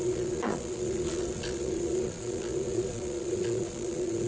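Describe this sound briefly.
FASCO Heat-Cycler 52-inch industrial ceiling fan motor running at medium speed on a solid-state speed control: a faint, steady hum made of a few held tones.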